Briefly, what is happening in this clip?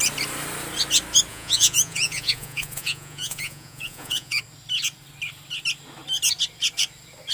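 Sooty-headed bulbul (kutilang) fledglings giving begging calls.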